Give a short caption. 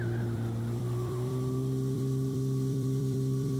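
1997 Yamaha WaveRunner 760's two-stroke twin engine running down off the throttle from near top speed.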